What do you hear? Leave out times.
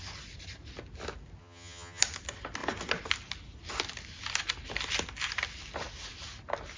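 Paper pages, tags and pockets of a handmade journal rustling and crinkling as they are turned and handled: soft, irregular swishes with a few sharper paper snaps.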